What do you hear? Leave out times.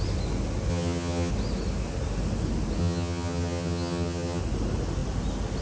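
Steady outdoor background noise with a low rumble, with faint, brief high chirps scattered through it.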